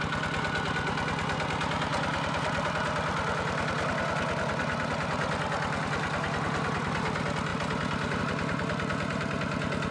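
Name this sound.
walking tractor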